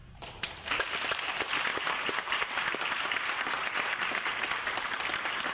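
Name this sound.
audience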